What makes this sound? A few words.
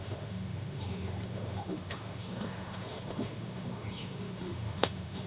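bird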